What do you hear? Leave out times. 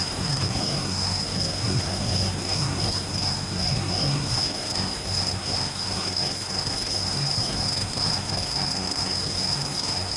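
Crickets chirping in a steady, evenly pulsed rhythm at one high pitch, over a faint low background rumble.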